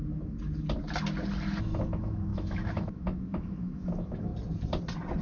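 Outboard motor running steadily at low trolling speed, a low even hum, with water lapping and slapping against the boat's hull in short splashes and knocks.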